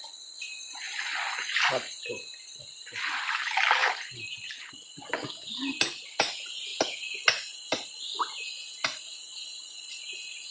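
Water splashing twice as hands work in shallow river water, then a run of about eight sharp knocks on stone, over a steady high insect drone.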